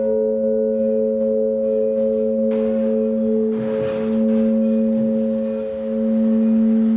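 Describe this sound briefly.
A large bronze blagovest.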